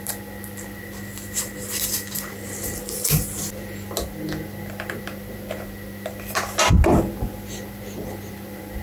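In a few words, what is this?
masking tape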